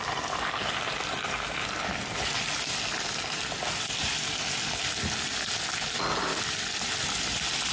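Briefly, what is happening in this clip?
Minced beef frying with diced onion in oil in a non-stick pot.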